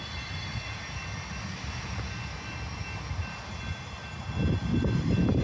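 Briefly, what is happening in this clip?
Double-stack container freight cars rolling past, their wheels making a steady rumble on the rails.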